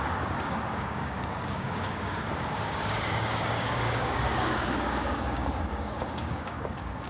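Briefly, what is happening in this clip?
Street traffic.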